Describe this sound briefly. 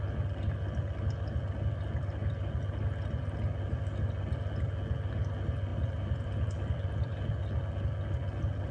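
Gorenje WA73161 washing machine running its test wash: water rushing through the machine over a steady low hum.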